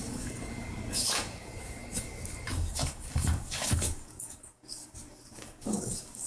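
A small dog digging and pawing at a fleece blanket on a bed: bursts of rustling and scratching, with soft thumps in the middle, quieter towards the end.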